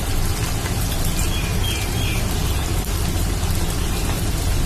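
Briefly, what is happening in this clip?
Batter-coated soya chunks deep-frying in hot oil in a kadai: a steady, crackling sizzle.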